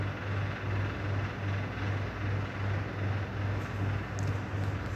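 A low machine hum throbbing about three times a second, under a faint steady hiss.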